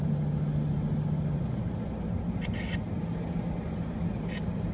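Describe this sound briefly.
Car engine and road noise from inside a moving car: a low steady hum whose pitch shifts as the car speeds up and slows, with scattered clicks and knocks.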